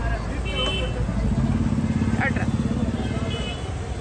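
Motorcycle engine running close by, louder for a couple of seconds in the middle, with street chatter around it.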